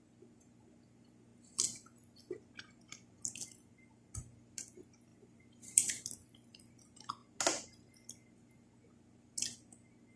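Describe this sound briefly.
Close-up eating sounds of a person eating milkfish and fresh vegetables with the hands: irregular wet chewing and sharp mouth clicks.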